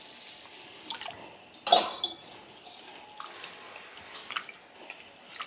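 Toor dal and moong dal being rinsed by hand in a bowl of water: water sloshing and dripping, with one louder splash about two seconds in and a few small splashes later.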